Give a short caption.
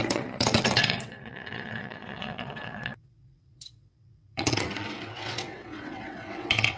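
Two glass marbles rolling around a plywood spiral marble-run track: a steady rolling rumble dotted with sharp clicks and clacks as they knock against the wooden walls and each other.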